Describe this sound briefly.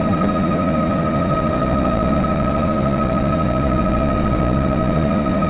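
Steady helicopter cabin noise picked up on an open microphone: an even engine and rotor drone with constant whining tones over it.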